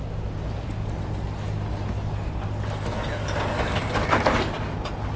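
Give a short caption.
Sailing yacht's inboard engine running steadily under way, a low even hum.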